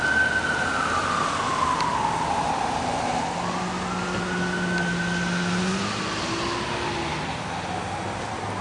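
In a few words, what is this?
ambulance siren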